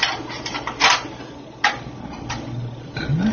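Hard plastic drone body shell clicking and tapping as it is turned over in the hands: a few scattered sharp clicks, the loudest just over half a second in.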